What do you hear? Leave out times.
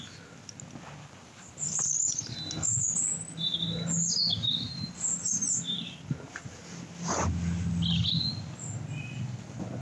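Small birds chirping and twittering, with short calls scattered throughout, over a few faint soft thumps.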